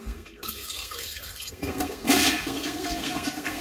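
Toilet flushing: rushing water starts about half a second in, surges loudly about two seconds in, then keeps running steadily.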